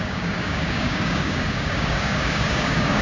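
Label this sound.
jet engine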